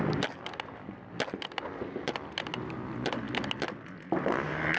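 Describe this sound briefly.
Paintball game in progress.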